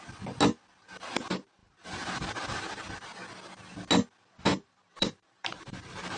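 Steel chisel working in the engraved marks of a charred shou sugi ban wooden board: about six sharp clicks of the tip against the wood, the loudest about half a second in and just past the middle, with stretches of dry scraping between.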